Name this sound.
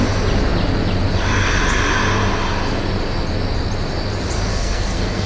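breathing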